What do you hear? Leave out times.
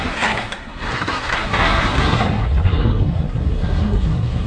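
Wind buffeting the microphone of a skier's body-mounted camera, with the hiss and scrape of skis on packed, chopped-up snow swelling with each turn.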